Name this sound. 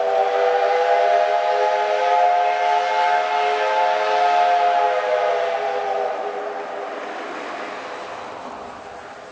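steam locomotive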